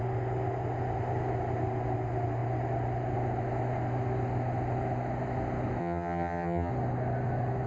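GAZ-66 truck engine running steadily at an even speed, with no revving.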